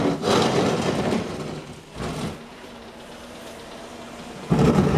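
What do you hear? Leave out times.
Battery-powered homemade electric garden tractor ploughing snow.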